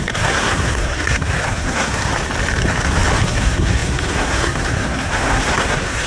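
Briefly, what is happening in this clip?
Skis sliding and carving on groomed snow: a steady scraping hiss that swells and eases with each turn, with wind rumbling on the microphone.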